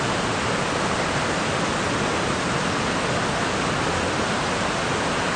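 Creek water rushing over rocky rapids and a waterfall: a steady, even wash of water sound that does not change in level.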